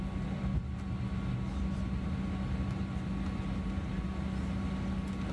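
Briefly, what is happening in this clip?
Steady cabin noise inside a Boeing 737-900 after landing, with the jet engines and air conditioning running. It is an even rumble with a low hum and a faint higher tone.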